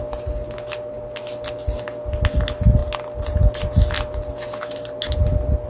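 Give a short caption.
Square origami paper being folded and creased by hand: irregular crinkling and crackling with soft low thumps of handling, over a faint steady hum.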